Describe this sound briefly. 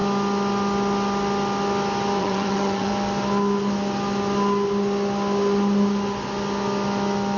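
CNC vertical mill's end mill cutting a pocket on a traditional 2.5D racetrack toolpath: a loud, steady cutting tone with a strong low hum and its overtones over the hiss of the cut and flying chips, wavering slightly now and then.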